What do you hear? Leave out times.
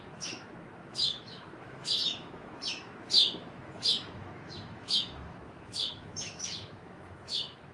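House sparrow chirping.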